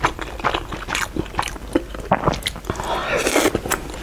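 Close-miked eating with chopsticks: wet chewing and lip-smacking clicks, with a longer slurp about three and a half seconds in as more sauce-soaked food goes into the mouth.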